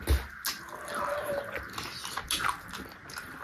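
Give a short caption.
Close-miked eating of chicken feet: biting and chewing with irregular wet smacks and sharp clicks, a few of them louder.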